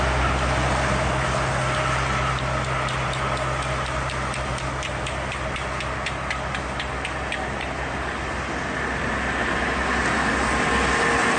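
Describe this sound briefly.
Buses and heavy trucks driving past on a motorway: a steady low diesel engine hum with road and tyre noise.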